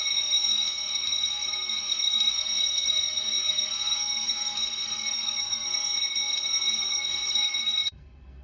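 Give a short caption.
Building fire alarm sounder ringing continuously on one steady tone, set off by a smoke detector in alarm during a test.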